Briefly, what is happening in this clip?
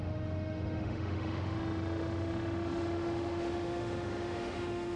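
BNSF diesel-electric locomotives hauling a double-stack intermodal freight train pass by: a steady low engine drone with a faint whine over the rumble of wheels and cars on the rails.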